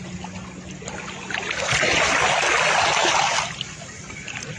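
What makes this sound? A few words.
background soundtrack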